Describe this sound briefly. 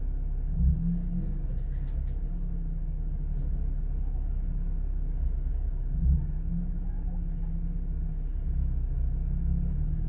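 Jeep engine rumble heard from inside the cab, running low and steady with its pitch wavering up and down. A few brief thumps come through over it.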